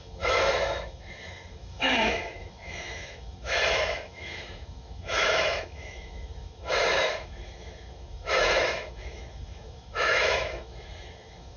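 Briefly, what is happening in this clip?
A woman breathing hard through a set of dumbbell shoulder presses, close to a clip-on microphone.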